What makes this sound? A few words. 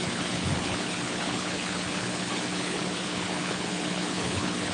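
background hiss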